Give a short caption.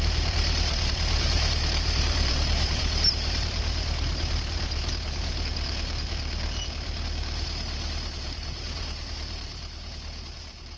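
Tractor engine running steadily, driving a PTO-mounted post-hole auger that bores into soil.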